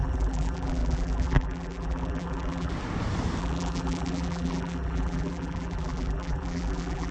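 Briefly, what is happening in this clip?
Wind buffeting the camera microphone over a steady hiss of rain.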